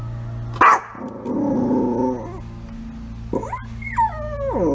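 A Yorkshire terrier gives one sharp, loud yap, then a low growl. Near the end come high whines that slide down in pitch into another growl.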